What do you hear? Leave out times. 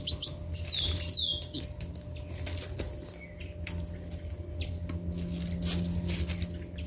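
Helmeted guineafowl pecking at fruit on a stone slab: many sharp taps of its beak on the stone.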